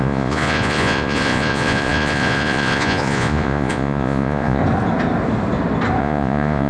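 Cement-bag truck loader's conveyor running with a steady rumbling clatter. A thin high squeal sounds for a couple of seconds about half a second in, and a fainter lower whine follows later.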